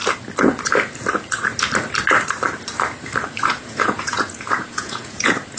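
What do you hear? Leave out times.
An American Staffordshire Terrier puppy lapping milk from a plastic bowl.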